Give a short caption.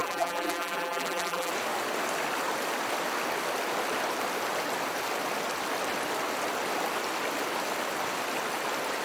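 Mountain river flowing: a steady, even rush of water with no breaks or separate sounds.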